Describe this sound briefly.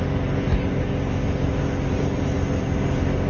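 Class 166 diesel multiple unit under way, its underfloor diesel engine running steadily under a constant rumble of wheels on rail.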